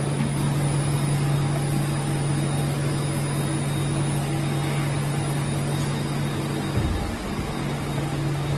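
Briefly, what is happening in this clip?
Steady low machine hum of a factory hall.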